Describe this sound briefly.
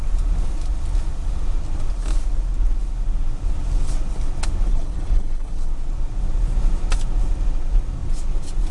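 Vehicle driving along a rough country road: a steady, loud low rumble of engine and tyres.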